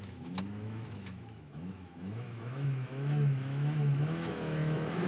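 Ford Sierra Cosworth's turbocharged four-cylinder engine, heard from inside the cabin, revving up and down while held on the drag strip start line. Over the last few seconds the revs climb and the engine gets louder.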